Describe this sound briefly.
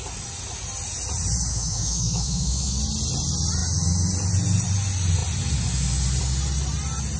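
Airless paint sprayer's gun hissing steadily as it sprays paint, with a low hum beneath.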